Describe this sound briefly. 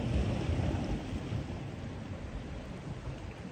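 Wind rumbling on the microphone with a soft wash of sea water against the shore rocks, a steady hiss with no distinct events.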